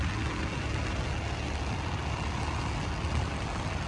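Motorcycle riding at road speed, heard through a camera microphone with no wind protection: steady wind rush buffeting the mic, with the engine and road noise underneath.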